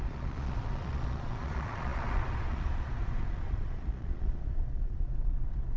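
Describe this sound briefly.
Toyota Prado 4WD driving along beach sand: a steady low rumble of engine, tyres and wind.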